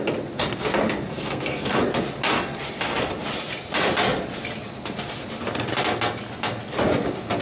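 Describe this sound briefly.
A series of irregular clicks, knocks and short scrapes from hands working at an air-conditioning condensing unit's sheet-metal panel and its refrigerant hose and fittings.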